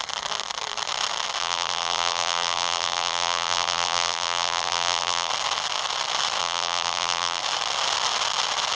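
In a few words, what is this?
firework fountain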